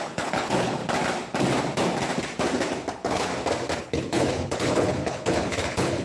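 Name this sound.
firecracker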